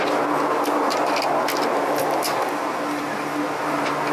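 Scattered light clicks and ticks of a small hand tool and fingers working at the metal frame and plastic of a laptop LCD panel as it is pried apart, the sharpest click about a second and three-quarters in, over a faint steady hum.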